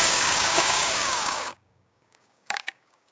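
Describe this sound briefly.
Dolmar electric chainsaw running under load as its bar plunges deep into a log.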